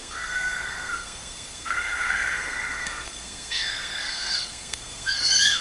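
Cockatiel screaming: four calls in a row, the second the longest, the last two higher-pitched and the final one short.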